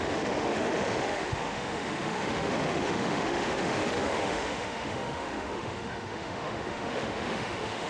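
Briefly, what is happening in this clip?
Small waves breaking and washing up on a sandy beach.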